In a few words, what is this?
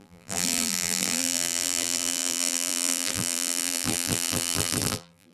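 cordless drill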